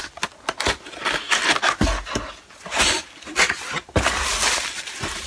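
Hands opening a flat cardboard box: flaps scraping and tapping, with short rustles of the bubble wrap inside.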